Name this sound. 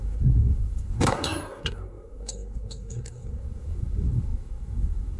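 pistol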